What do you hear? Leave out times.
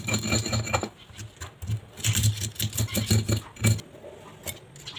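Kitchen knife slicing red chilies and kencur inside a stone cobek, the blade clicking and tapping against the stone. The taps are scattered.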